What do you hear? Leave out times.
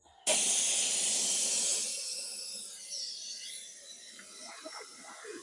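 Compressed air from an air hose blasting into the cylinder of a Briggs & Stratton mower engine through the spark plug hole to force out water.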